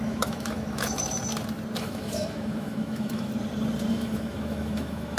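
Gulab jamun dough balls being dropped into hot oil in a steel pan to fry: a faint sizzle with a few light taps, over a steady low hum.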